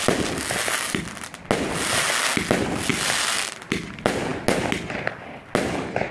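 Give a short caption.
A consumer firework battery firing shot after shot into the air.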